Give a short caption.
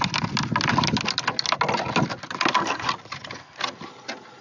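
Kitchen scissors cutting through the thin, soft wall of a large plastic bottle, the plastic crackling and crinkling as it is cut and flexed.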